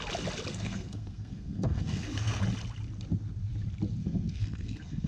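A hooked snapper thrashing and splashing at the surface beside a plastic sit-on-top kayak, with water sloshing, irregular knocks and wind on the microphone. A sharp splash or knock comes near the end.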